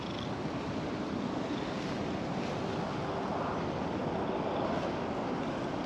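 Steady wind rushing and buffeting on the microphone.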